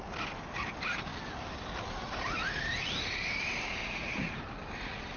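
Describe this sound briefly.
Radio-controlled cars running on asphalt, their motors whining up and down in pitch as they accelerate and slow.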